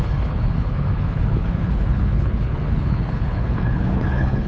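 Steady low rumble of city street traffic, with a thin high tone coming in near the end.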